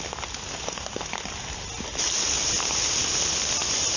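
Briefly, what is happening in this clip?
Rain in woodland: scattered drops heard as sharp ticks over a soft hiss.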